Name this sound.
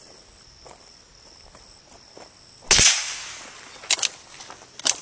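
rifle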